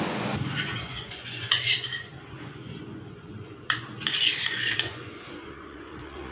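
Wooden spatula stirring and scraping a thick besan and sugar-syrup mixture in a nonstick pan, with a sharp knock just before four seconds in as the spatula is set down, then more clinks of kitchen utensils.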